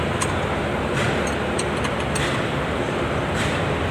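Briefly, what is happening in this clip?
A steel spanner clinking against a bolt on the drive case as the bolt is turned: a few sharp metallic ticks.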